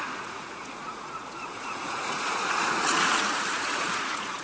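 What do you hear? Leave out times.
Sea waves washing onto a beach.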